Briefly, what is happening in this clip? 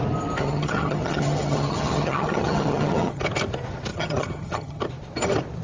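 Metal tools clicking and knocking against a truck's leaf spring hanger during leaf spring bushing work, over a steady low mechanical hum.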